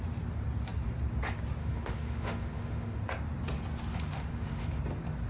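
Scattered light clicks and taps, about half a dozen, the sharpest about three seconds in, from hands handling a boxed diecast model bulldozer and its packaging, over a steady low background rumble.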